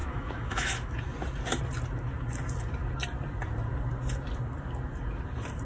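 A person chewing a mouthful of chili cheese fries, with scattered clicks and scrapes of a plastic fork against a paper fry tray, the sharpest about one and a half seconds in, over a steady low hum.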